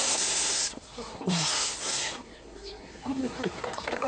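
A person blowing out the candles on a birthday cake: two long, hard puffs of breath, the first about a second long and the loudest, the second starting about one and a half seconds in.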